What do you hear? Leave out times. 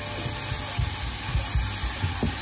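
Diced onion sizzling in olive oil in a frying pan, a steady hiss.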